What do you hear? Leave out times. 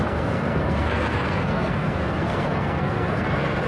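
Wind rushing over the microphone as a steady noise.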